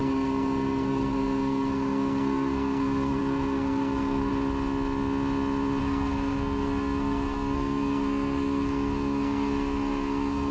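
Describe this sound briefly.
Tuned 125cc motorcycle engine, with modified intake and exhaust and ignition advanced to 42 degrees, running steadily at high revs while cruising.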